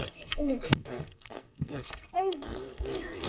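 A young girl's voice making wordless, playful vocal noises close to the camera's microphone, with a single sharp click about half a second in.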